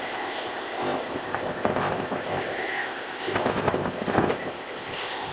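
Mumbai suburban electric train running at speed, heard through an open door: a loud steady rush of wheels and air with repeated clacks of wheels over rail joints. A second suburban train passes close alongside on the adjacent track, adding to the rush.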